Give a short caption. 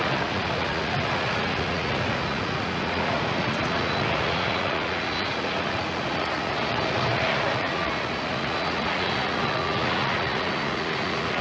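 Boeing 787-8 airliner's Rolls-Royce Trent 1000 turbofans at takeoff thrust as it rolls down the runway and lifts off.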